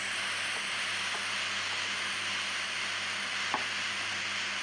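Small handheld gas torch hissing steadily as its flame heats a titanium piece to bring up heat-tint oxide colours, with one sharp click about three-quarters of the way through.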